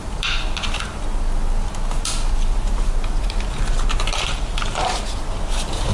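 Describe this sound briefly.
Scattered clicks and taps of hard plastic being handled: the parts of a 1/16 scale RC buggy and its pistol-grip transmitter.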